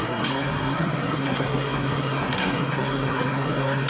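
Steady machine hum with faint ticking about three times a second, and a short rattle near the end.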